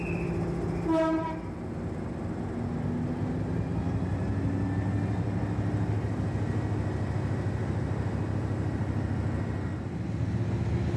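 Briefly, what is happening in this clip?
Class 56 diesel locomotive's Ruston Paxman engine running with a steady low throb.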